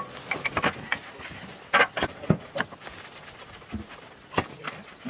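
Scattered knocks, clatters and scuffs, a few of them sharp, at irregular intervals, with no saw or engine running.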